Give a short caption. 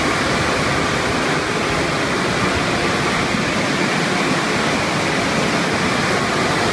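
Steady rushing noise of car-wash tunnel equipment, with wet cloth brushes sweeping over the car's roof, heard from inside the car.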